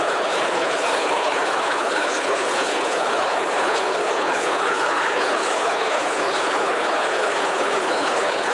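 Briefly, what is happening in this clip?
Crowd chatter: many guests talking at once in a large hall, blending into a steady babble with no single voice standing out.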